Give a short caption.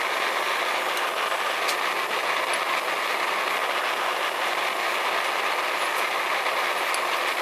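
Steady hiss of a small gas forge's burner.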